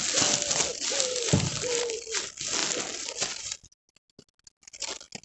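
Garden foliage rustling and crackling close to the microphone, with a bird calling in short repeated low notes about twice a second. Both stop about three and a half seconds in, leaving a few faint clicks.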